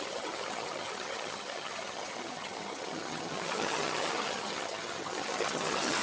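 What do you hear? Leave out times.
Sea surf.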